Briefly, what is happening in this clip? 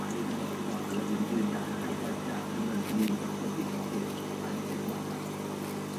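Aquarium pump running.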